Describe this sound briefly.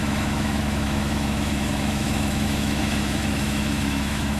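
Gasoline snowblower engine running steadily while it is pushed through deep snow.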